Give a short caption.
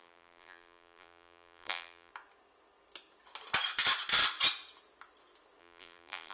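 Self-drilling screw turned by hand and pressed through the bottom of an aluminium soda can: scattered clicks and scrapes of the screw point on the thin metal.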